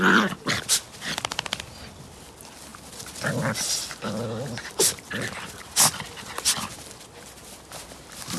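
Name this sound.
dog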